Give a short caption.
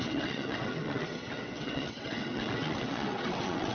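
JR 205 series electric commuter train passing close by, its wheels clattering and clacking over the rails with occasional high squeals.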